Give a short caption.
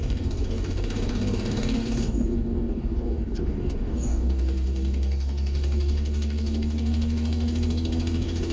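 Inline-six engine of a 1969 GMC 2500 pickup accelerating through the gears of its 4-speed manual, heard inside the cab.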